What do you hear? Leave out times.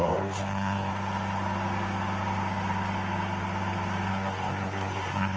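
Flory-built tracked pruning shredder, its 450-horsepower engine and front hammer mill running, a steady even drone made of several constant low pitches.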